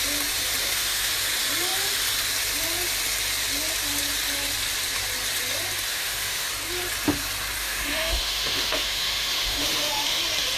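Sliced beef, onions and red bell pepper sizzling in a frying pan with sauce, a steady frying hiss. A couple of sharp knocks sound about seven and nine seconds in.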